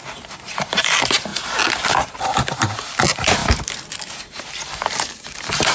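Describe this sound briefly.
Cardboard shipping box being opened by hand: tearing, rustling and scraping of cardboard and tape, with a few sharp snaps, as a boxed phone is slid out of its cardboard insert.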